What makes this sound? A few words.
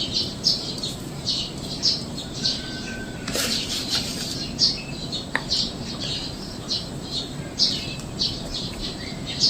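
pouring water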